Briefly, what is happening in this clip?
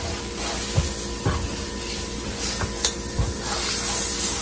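Water sizzling on a hot electric griddle as it is wiped down with a wet paper towel, with a few light taps and scrapes.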